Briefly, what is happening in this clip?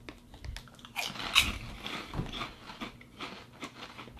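Crunchy bacon-flavoured snack pieces being bitten and chewed: irregular crisp crunches.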